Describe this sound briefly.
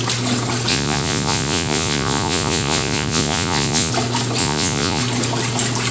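Washing machine running with water moving inside it, over a steady motor hum.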